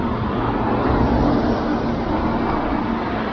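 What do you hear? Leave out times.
Street traffic.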